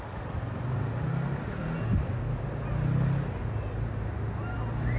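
Boeing 777-200ER airliner passing overhead, its jet engines making a steady low rumble that swells slightly in the middle.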